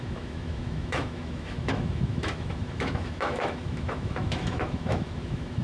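Hand snips cutting into sheet-steel panel: a string of sharp, irregular metal clicks and snaps, beginning about a second in.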